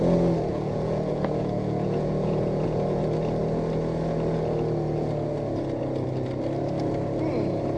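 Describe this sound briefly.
Vehicle engine running steadily while driving, heard on board; its pitch steps down a couple of times as speed changes. A few sharp clicks come through.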